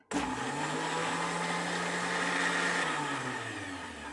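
Electric kitchen blender switched on, its motor starting abruptly and running at full speed as it grinds soaked tamarind in water into pulp. Near the end it is switched off and winds down, its pitch falling.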